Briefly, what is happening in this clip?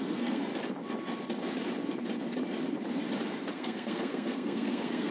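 A train rolling past on the station tracks: steady, loud noise of wheels running on the rails.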